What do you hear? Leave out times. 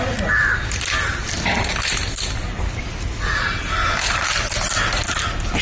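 Crows cawing repeatedly in short calls, with scattered sharp clicks and knocks.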